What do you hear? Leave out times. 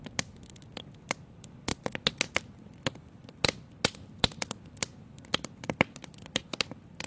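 Live fire crackling, with frequent irregular sharp pops over a faint low rush.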